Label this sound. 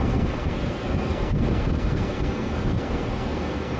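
dog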